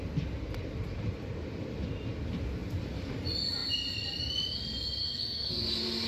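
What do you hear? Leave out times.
Passenger express train running on the rails past a goods train on the next track, heard from the open coach doorway: a steady rumble with wheels clicking over rail joints.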